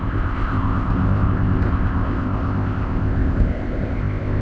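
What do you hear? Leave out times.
Steady city street traffic noise from cars on a nearby road.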